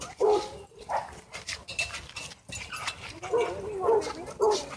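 A dog yipping in short, wavering pitched calls: a couple near the start, a quieter stretch, then a quick run of them over the second half.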